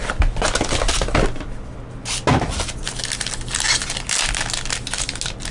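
Foil wrapper of a trading-card pack crinkling and tearing as it is pulled open by hand, with several short sharp crackles.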